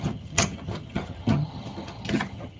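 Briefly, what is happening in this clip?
Scattered knocks, clicks and light rattles of hands handling the sheet-metal panels and parts inside a gas furnace cabinet during disassembly.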